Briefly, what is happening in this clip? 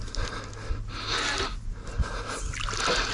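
Water splashing and trickling beside a small fishing boat, over a steady low hum.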